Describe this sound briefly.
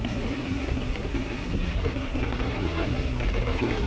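Wind rushing over the microphone with the steady rumble of a Kona Process 134 mountain bike rolling over a rough dirt trail, with occasional clatters from the bike over rocks.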